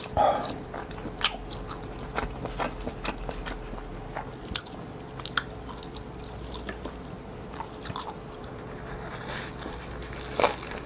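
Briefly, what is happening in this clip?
Close-miked eating sounds.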